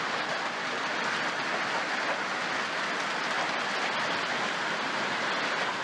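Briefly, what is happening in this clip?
Hail and heavy rain pelting down in a loud, steady, unbroken hiss of countless stones and drops striking the ground.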